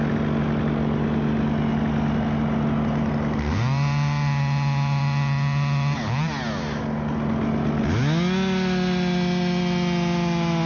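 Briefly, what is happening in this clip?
Top-handle chainsaw revved up to full speed in about six bursts.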